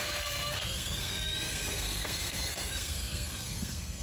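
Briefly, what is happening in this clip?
Power drill fitted with a spiral paddle, mixing stiff cement repair mortar in a plastic tub, motor whining steadily.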